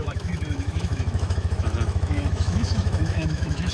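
Side-by-side utility vehicle's engine running steadily under way, with a fast, even low-pitched pulsing.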